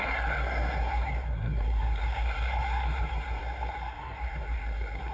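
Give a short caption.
Dive boat's engine and propeller heard underwater as the boat passes overhead.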